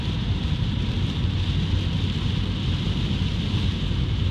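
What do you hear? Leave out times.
Steady rain and wet-road noise inside a moving car: a low rumble of tyres on the wet road under a constant hiss of rain on the car.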